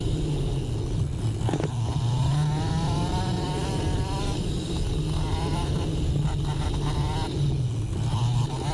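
Off-road motorcycle engine revving under race throttle, its pitch climbing again and again, with a single sharp knock about one and a half seconds in.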